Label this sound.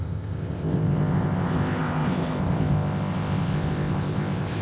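diesel engine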